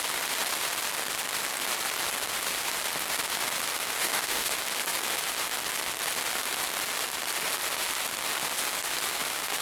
Soundscapes > Nature
24h ambiance pt-06 - 2025 04 16 07h41 - 09H00 Gergueil Greenhouse
Subject : One part out of ten of a 24h MS recording of Gergueil country side. Recorded inside a Greenhouse. Date YMD : Project starting at 20h20 on the 2025 04 15, finishing at 20h37 on the 2025 04 16. Location : Gergueil 21410, Côte-d'Or, Bourgogne-Franche-Comté. Hardware : Zoom H2n MS, Smallrig Magic-arm. At about 1m60 high. Weather : Rainy, mostly all night and day long. Processing : Trimmed added 5.1db in audacity, decoded MS by duplicating side channel and inverting the phase on right side. (No volume adjustment other than the global 5.1db).